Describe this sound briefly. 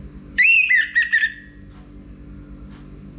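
Caged orange-headed thrush singing in full voice.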